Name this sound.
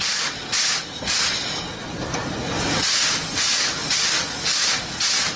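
steam locomotive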